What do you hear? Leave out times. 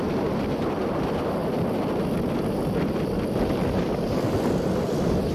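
Motorcycle on the move: wind rushing over the microphone with the engine running underneath.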